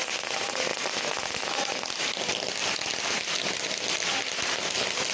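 A long string of firecrackers going off in one continuous crackle of closely spaced small bangs.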